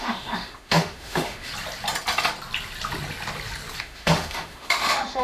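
Water running from a tap, with a few knocks and clinks.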